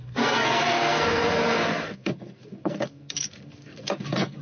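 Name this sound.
cordless drill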